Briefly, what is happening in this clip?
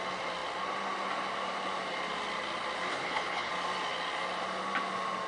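Hitachi EX120 hydraulic excavator's diesel engine working under load, with a high hydraulic whine that wavers in pitch as the machine swings and digs. A few sharp knocks now and then.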